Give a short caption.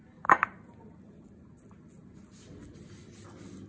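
Plastic rice paddle knocking and scraping against a rice cooker's pot and ceramic bowls as cooked rice is served out.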